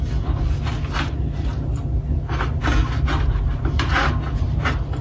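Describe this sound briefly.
Soft rustles and light taps as hands fold a thin buttered warqa pastry sheet on an aluminium tray.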